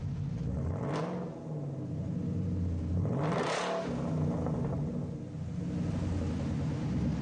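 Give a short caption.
2016 Ford Mustang GT's 5.0 L V8 through a muffler-deleted exhaust, idling and revved repeatedly. Each rev climbs and drops back to idle, about half a dozen times.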